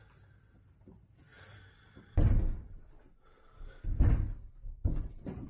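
A handful of heavy clunks and knocks as metal scooter parts are handled, loudest about two seconds in, with more near the end.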